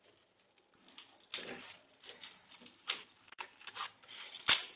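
Plastic bubble wrap around a small pump crinkling and rustling in irregular bursts as it is handled and unwrapped, with one sharp click about four and a half seconds in.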